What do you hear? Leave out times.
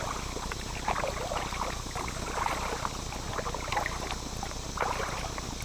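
Kayak paddle strokes in calm lake water: the blade dipping and splashing.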